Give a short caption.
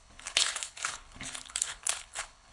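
Glassy slime squished and poked by hand, giving short sticky crackling pops.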